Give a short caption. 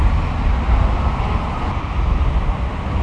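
Vehicle engines running and traffic passing on a highway, over a constant low rumble.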